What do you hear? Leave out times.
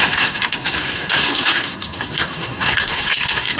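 Pressed-steel parts of a 1960s Tonka toy truck clinking and scraping against a small metal prying tool and each other as they are taken apart: an irregular run of light metallic clicks and taps.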